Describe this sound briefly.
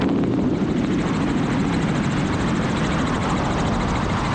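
Helicopter in flight, its rotor and engine noise steady and loud.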